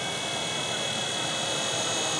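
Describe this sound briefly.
WLToys V915 fixed-pitch RC helicopter in flight: the high whine of its Esky 370 electric motor and gears over the whirr of the rotor. The pitch rises and falls as the throttle changes.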